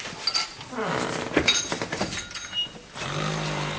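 Small metal objects clinking as they are grabbed and shoved into a cloth sack, with a low vocal sound sliding down in pitch about a second in and a short steady low hum near the end.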